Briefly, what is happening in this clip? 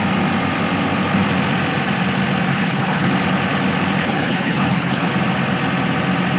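New Holland tractor's diesel engine running steadily, driving a wheat thresher as sheaves are fed into it, with the thresher's running noise over the engine.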